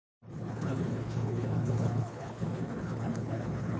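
Seoul Subway Line 2 train heard from inside the car as it runs alongside a station platform: steady low hum and running noise, starting abruptly about half a second in.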